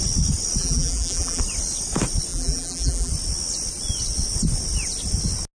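Rural outdoor ambience: a steady high-pitched insect chorus with wind rumbling on the microphone, a few short bird chirps near the end and one sharp click about two seconds in. The sound cuts off suddenly shortly before the end.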